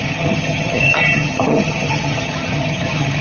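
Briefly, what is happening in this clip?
A black slotted spatula scraping and knocking against a metal pot, stirring minced beef keema frying in oil over a steady sizzle, with several sharp scrapes.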